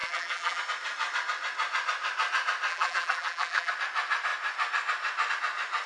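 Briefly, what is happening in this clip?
Soundtraxx Tsunami2 sound decoder in an HO scale brass CNJ 2-8-2 Mikado playing steam locomotive sounds through the model's small speaker.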